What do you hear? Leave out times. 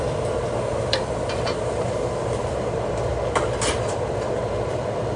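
Metal utensils clinking now and then against a kadhai and strainer as fried pakoras are lifted out of the oil, over a steady low kitchen hum.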